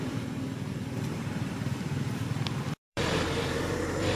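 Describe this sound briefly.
Steady low rumble of a motor vehicle.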